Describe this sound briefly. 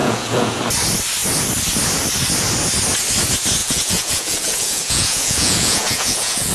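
Pressure washer rinsing foaming degreaser off car paint. The washer's pump motor runs with a steady hum under the hiss of the water spray.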